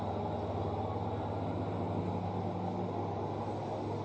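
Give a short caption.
Heavy diesel engines of trucks and a bus running as they climb a steep hairpin bend.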